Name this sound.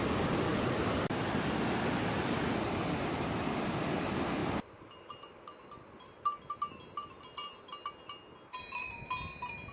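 stream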